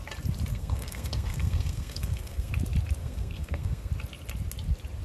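Hot oil crackling and spitting in a cooking pot as fried lobster tails are lifted out dripping, with many scattered sharp pops over a low rumble.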